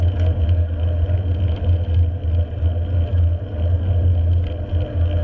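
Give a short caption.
Steady, loud wind noise on a handlebar-mounted camera's microphone, mostly low, mixed with the tyre noise of a mountain bike rolling along asphalt.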